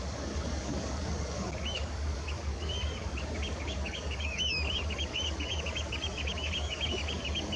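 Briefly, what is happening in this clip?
Flock of red knots calling.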